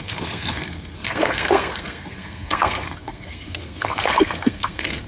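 A small hooked largemouth bass splashing and thrashing at the water's surface in several short bursts as it is reeled in toward the boat.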